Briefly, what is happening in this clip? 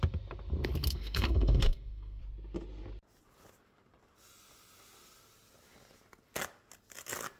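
Kitchen handling sounds.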